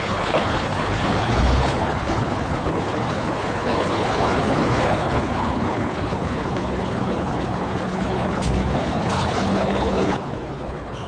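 Street traffic noise: vehicle engines and tyres on a cobbled street, a steady low hum and rumble that drops off abruptly near the end.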